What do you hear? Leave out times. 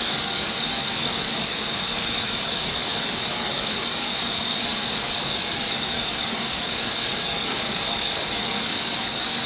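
Five-axis CNC router spindle cutting into a wooden door panel: a loud, steady, high hiss that runs without a break while the bit routes the wood.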